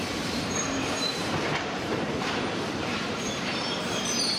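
Tracked demolition excavator working through rubble: a steady dense clatter and grinding of debris and metal, with several brief high metallic squeals and a few sharp knocks.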